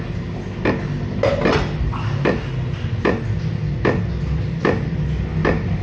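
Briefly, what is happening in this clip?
DeLonghi Dedica EC685 espresso machine running its descaling cycle.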